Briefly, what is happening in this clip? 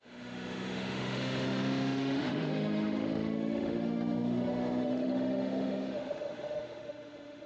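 BMW R1250GS boxer-twin engine heard from the rider's seat, pulling up through the revs.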